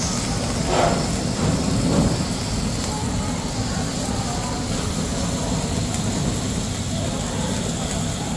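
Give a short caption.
Flambé flames burning over a domed dish, together with the fizzing crackle of tabletop sparklers.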